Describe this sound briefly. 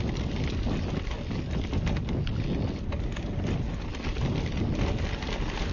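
Mountain bike riding down a rough trail: wind buffeting the microphone over steady tyre noise, with a constant chatter of small rattles and knocks from the bike.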